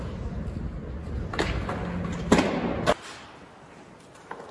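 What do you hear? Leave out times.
Inline skate wheels rolling over a concrete skatepark, with sharp clacks of skates hitting ledges and landing.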